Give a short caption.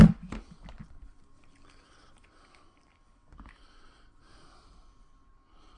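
Close handling noise from a vape mod and a plastic e-liquid bottle.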